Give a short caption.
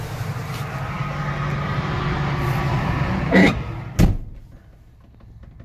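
A steady mechanical hum.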